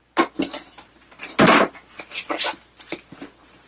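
Packaging being handled as an envelope is lifted out of its gift box: scattered light rustles and small knocks, with one louder rustle about one and a half seconds in.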